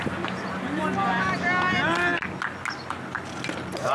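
Voices of spectators and players calling out across the field, then a quick run of hand claps, about five a second, in the second half.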